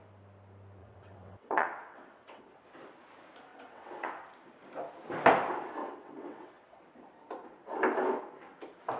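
A small wooden block shifted and scraped against the floor and the foot of a wooden bench leg in a handful of short scrapes, the loudest about five seconds in.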